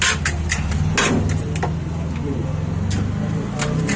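Food-handling sounds at a street stall: a scattering of sharp clicks and taps as crisp puri shells are handled and filled, the loudest in the first second and a half, over a steady low hum.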